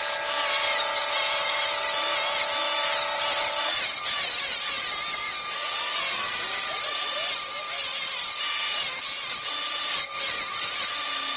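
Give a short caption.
Central Machinery bench grinder running while a steel bracket is held against the grinding wheel, a steady motor whine under a high grinding hiss, as the metal is ground clean for welding.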